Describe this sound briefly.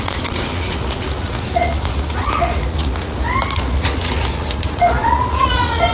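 Store background: a steady low hum with brief faint distant voices and scattered small clicks and rustles.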